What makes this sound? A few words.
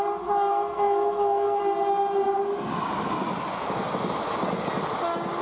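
train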